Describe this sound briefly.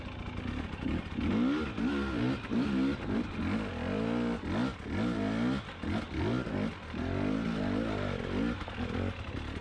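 Husqvarna enduro dirt bike engine revving up and down again and again under short bursts of throttle as the bike picks its way up a rocky, rooty trail in low gear.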